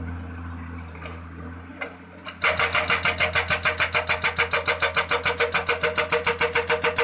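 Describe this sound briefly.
Excavator-mounted hydraulic breaker hammering the ground in rapid, steady blows with a ringing tone, powered by a newly installed hydraulic pump under test.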